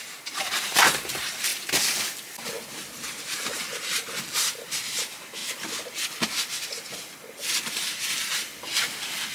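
Paper towel torn off a roll with one sharp rip about a second in, then crinkling and rustling of the paper as hands are rubbed dry in it, stopping abruptly near the end.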